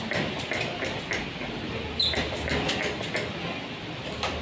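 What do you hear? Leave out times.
Makeup setting spray pumped onto the face.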